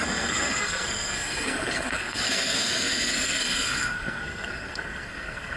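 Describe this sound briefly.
Scuba diver breathing through a regulator underwater.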